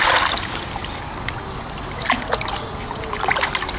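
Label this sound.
water splashing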